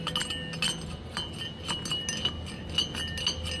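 Light metallic clinks and ticks, several a second at uneven spacing, from metal parts being handled: the shift fork of a Chevrolet S-10 front-axle 4x4 engagement housing being worked back and forth by hand.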